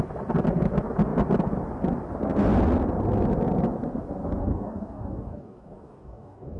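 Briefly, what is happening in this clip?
Thunder: it starts suddenly with sharp crackling.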